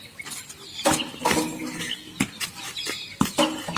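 Wooden cricket bats hitting a shuttlecock back and forth in a rally: sharp knocks every second or so, with short low calls in between.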